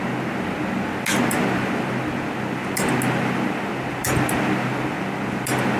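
About five separate clicks from someone working at a computer's keyboard and mouse, the loudest about a second in, over a low steady hum.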